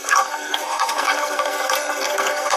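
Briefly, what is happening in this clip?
Hands kneading roti dough in a plastic bowl: a run of irregular soft taps and clicks as the dough is worked and the bowl shifts on the counter.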